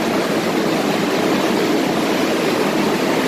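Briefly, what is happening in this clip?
Carpet-drying air movers (centrifugal blower fans) running, a steady loud rush of air with a low hum under it, blowing across flood-soaked carpet.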